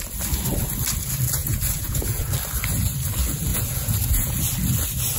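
Herd of cattle walking over dry grass: faint, irregular hoofsteps and rustling, over a low rumble.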